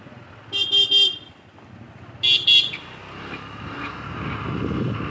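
Vehicle horn beeping in short toots, three quick ones about a second in and two more about a second and a half later. Engine and road noise of a moving motorcycle build up toward the end.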